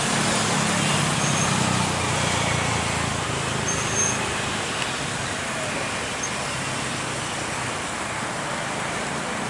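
Low rumble of distant engines over an even hiss, swelling about half a second in and easing off a few seconds later.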